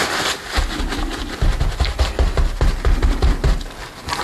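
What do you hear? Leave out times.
Paper towel patting a wheel of cheese dry.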